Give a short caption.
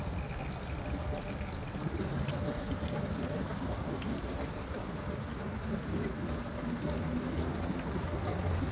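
City street traffic: a steady wash of cars and engines passing, mostly a low rumble.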